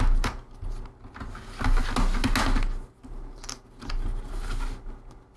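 Plastic snap-fit clips of a laptop's bottom case clicking loose as the case is pried and pulled away from the chassis, with the rubbing and handling of the plastic shell. There are two sharp clicks just after the start and three more about one and a half seconds in.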